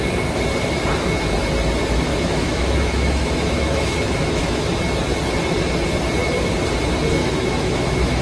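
Automatic cotton candy vending machine running during production: a steady whirring rush from its spinning floss head and air flow, with a faint steady high whine.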